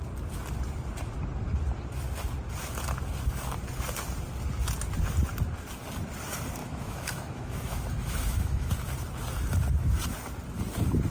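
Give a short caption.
Wind rumbling on the microphone of a hand-held phone, with soft footsteps and scattered knocks of handling as the person carrying it walks over grass.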